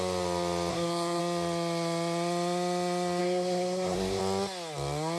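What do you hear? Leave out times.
Stihl MS 381 two-stroke chainsaw running at high revs while ripping lengthwise through a log. Its revs dip sharply and climb back several times.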